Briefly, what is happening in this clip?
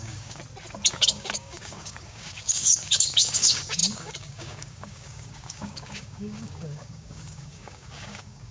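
A newborn macaque screaming in distress in a rapid string of shrill, rising and falling squeals while its mother grips and pulls it about on the ground.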